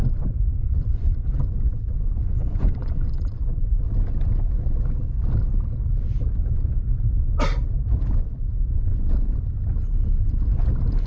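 Vehicle driving, with a steady low rumble of wind buffeting and road noise on the camera microphone, broken by scattered knocks and rattles; one sharper knock comes about seven and a half seconds in.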